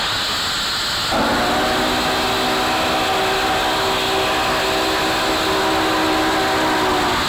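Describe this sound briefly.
Union Pacific No. 844, a 4-8-4 steam locomotive, hisses loudly as steam blows from its open cylinder cocks while it gets under way.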